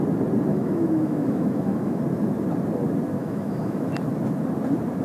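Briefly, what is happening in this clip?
New York City subway train on the 1 line running with a steady rumble.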